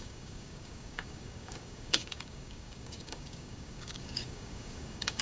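Scattered small clicks and taps of AA nickel-metal hydride batteries being pushed into a plastic battery pack and the pack handled on a hard countertop, with one sharper click a little over two seconds in.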